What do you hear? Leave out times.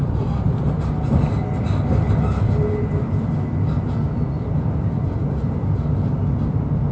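InterCity 125 (Class 43 HST) train running at speed, heard from inside a passenger coach: a steady low rumble of wheels on rail and running noise.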